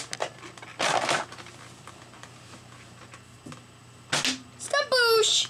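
Nerf blaster firing: a sharp snap, a short double whoosh about a second later, and another sharp snap about four seconds in, followed by a brief shout.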